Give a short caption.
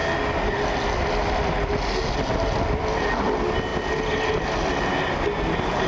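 Storm-force wind roaring steadily through palm trees and buffeting the microphone.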